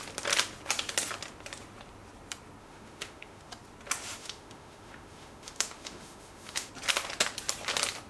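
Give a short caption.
Kraft wrapping paper rustling and crinkling as it is folded and smoothed by hand, in irregular bursts with quieter pauses between.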